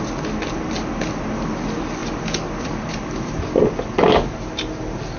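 Tarot cards being handled, with a few faint ticks and then two short rustling, slapping sounds about three and a half seconds in, over a low steady room hum.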